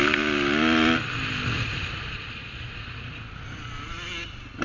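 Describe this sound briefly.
Dirt bike engine running hard on a motocross track, heard from the rider's helmet camera, its revs rising and falling again and again through the corners and straights. Rattling of the bike over the rough track mixes in.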